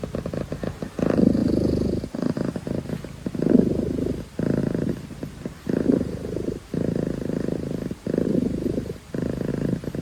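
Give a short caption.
Calico cat purring softly and continuously while being stroked.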